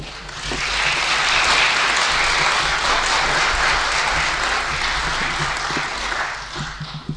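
A short knock, then an audience applauding for several seconds, welcoming a speaker after his introduction; the applause dies away near the end.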